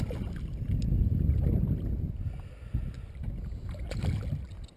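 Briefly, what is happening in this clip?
Wind rumbling on the microphone, with water splashing against the boat's side as a hooked pike thrashes at the surface.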